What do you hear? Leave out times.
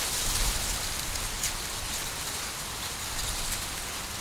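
Wind blowing through a field of dry, mature corn, the papery leaves and stalks rustling with a fine crackling hiss.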